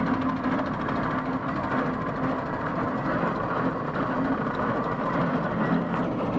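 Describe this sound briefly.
1914 Avery 25-50 tractor's engine running steadily.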